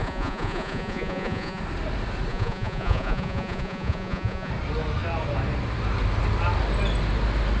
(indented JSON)
{
  "title": "Zhongzheng Rd., 羅東鎮成功里 - Corner",
  "date": "2014-07-27 10:18:00",
  "description": "In the Corner, Traffic Sound, At the roadside, Close to the traditional market\nSony PCM D50+ Soundman OKM II",
  "latitude": "24.67",
  "longitude": "121.77",
  "altitude": "14",
  "timezone": "Asia/Taipei"
}